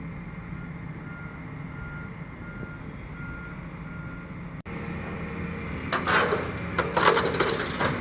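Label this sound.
excavator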